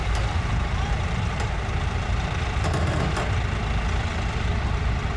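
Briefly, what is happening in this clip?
Heavy dump truck's diesel engine running steadily while the raised bed tips its load of dirt.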